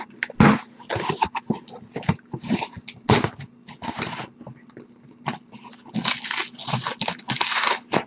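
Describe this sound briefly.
Packaging being torn and crinkled as a sealed case of trading-card boxes is opened: irregular bursts of tearing and rustling.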